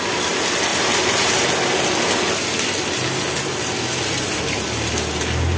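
Half a cup of water poured into a hot pan of paneer in spiced masala, a steady rush and hiss of water on the frying gravy, then stirred in with a silicone spatula.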